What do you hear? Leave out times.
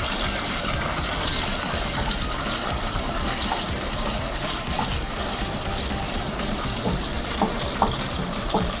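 Sautéed spice paste and tomatoes with freshly added water, sizzling and bubbling in a hot nonstick wok as a wooden spatula stirs them.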